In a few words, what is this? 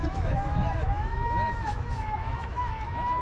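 voice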